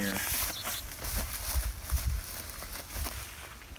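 Rustling and brushing of tall grass and pond weeds as a man steps down the bank and drags a snapping turtle in on its line, over a low uneven wind rumble on the microphone, with a few soft knocks.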